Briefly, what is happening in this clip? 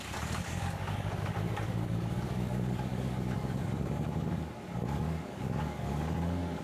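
Vehicle engine revving: its note rises and falls several times over the running sound.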